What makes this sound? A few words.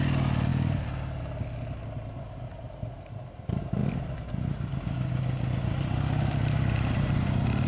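motorcycle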